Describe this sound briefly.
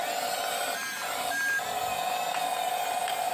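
Small electric drive motors and gearboxes of an RC tracked bulldozer whining steadily as it crawls and pushes dirt, dipping briefly a few times.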